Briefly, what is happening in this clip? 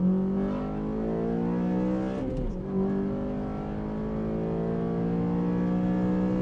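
A 2011 Honda Civic Si's 2.0-litre K20 four-cylinder with a cold air intake, heard from inside the cabin under full-throttle acceleration.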